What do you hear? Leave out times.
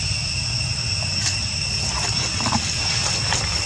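Steady insect chorus: a high, unbroken drone on two pitches, over a low rumble. Scattered faint crackles of dry leaves and twigs sound as monkeys move over the forest floor.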